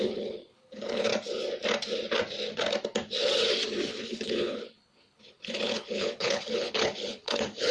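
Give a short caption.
Scissors cutting through stiff paper pattern sheet in several long runs of snipping, with short pauses between them and the paper rustling as it is turned.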